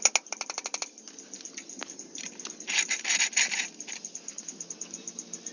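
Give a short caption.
Brass oil lamp parts clinking and scraping as they are fitted together by hand.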